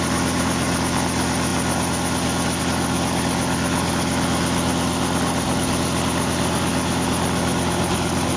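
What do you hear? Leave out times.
Small piston-engined helicopter idling on the ground during start-up: a steady engine drone.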